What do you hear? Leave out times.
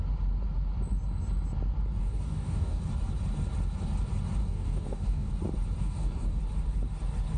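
Steady, low wind rumble over the microphone of a camera mounted on a moving road bike, mixed with road noise from the tyres on tarmac.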